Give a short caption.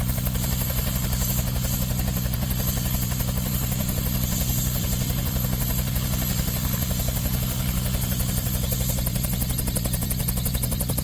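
Air ambulance turbine helicopter running on the ground with its main rotor turning.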